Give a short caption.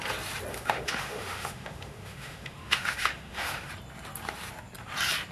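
Hands rubbing marinade over a whole raw duck in a plastic basin: soft, irregular wet rubbing with scattered light clicks and knocks, as from a metal spoon against the bowl.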